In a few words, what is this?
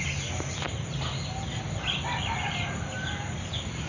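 rooster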